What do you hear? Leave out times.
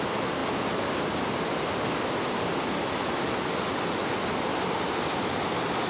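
Loud, steady rush of whitewater: river rapids pouring over a rock ledge.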